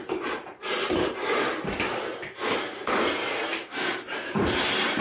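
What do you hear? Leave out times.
A man breathing hard between exercise reps, with irregular thumps and knocks from hands and bare feet hitting a floor mat and the pull-up bar during pull-ups and burpees.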